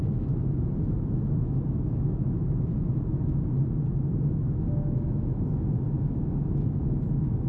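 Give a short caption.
Steady low rumble of an Airbus A330-900neo's economy cabin in cruise flight, airflow and engine noise holding an even level.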